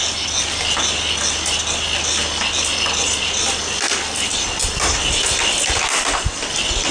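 Self-rolling plastic ball cat toy, driven by a small battery motor turning a weight inside it, clicking and knocking as it rolls over a tile floor. A few sharp clicks come about three and a half to six seconds in.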